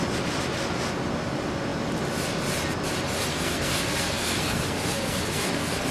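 Two flat boards slid back and forth by hand over thin brass rods on a wooden bench, a fast run of short rubbing, scraping strokes that grows busier in the second half.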